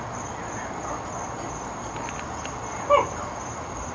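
Crickets chirping steadily in the background. A single brief, pitched call cuts in about two and a half seconds in and is the loudest sound.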